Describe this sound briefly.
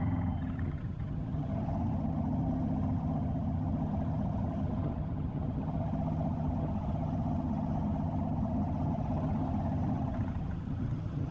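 Yamaha Raider's V-twin engine running steadily at an easy cruising pace, with road and wind noise.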